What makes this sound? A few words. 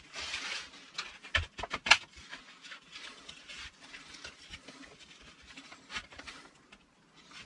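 handling noise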